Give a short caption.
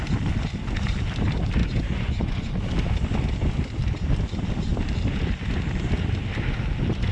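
Mountain bike riding fast over a rough dirt trail: wind buffeting the camera microphone, with the tyres and the bike rattling and knocking over bumps.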